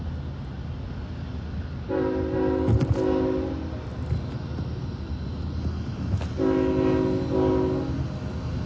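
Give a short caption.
Multi-tone air horn of an approaching BNSF diesel freight locomotive sounding four blasts, the third shorter than the others.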